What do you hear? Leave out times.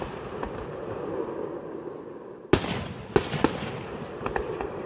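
Aerial firework shells bursting in the night sky.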